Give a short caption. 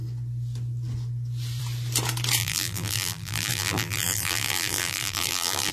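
A foil trading-card pack (2021 Panini Donruss Optic football) being handled and torn open.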